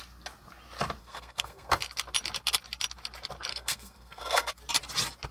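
Irregular small clicks and scrapes as a hex key works the bolts of a portable power station's plastic case and hands handle the case.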